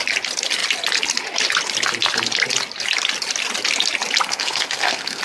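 Light rain falling, with many small irregular drops ticking onto puddles and wet ground.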